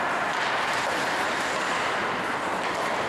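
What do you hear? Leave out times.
Ice hockey play heard in a rink: a steady hiss of skate blades scraping the ice, with a few faint clicks of sticks on the puck.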